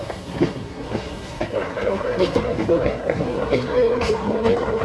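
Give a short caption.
Small steam tram locomotive pulling away, hissing steam with an even chuffing beat.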